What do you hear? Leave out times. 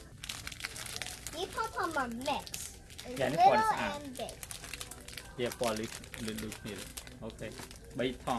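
Clear plastic bags of craft pom-poms and beads crinkling as they are handled over a shopping cart, with voices talking throughout.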